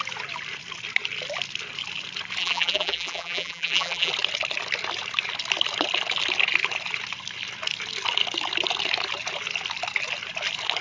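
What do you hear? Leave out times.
A steady stream of running water pouring into a plastic basin already full of water, splashing continuously, with irregular extra splashes as a hand swishes and rubs leafy greens in the water.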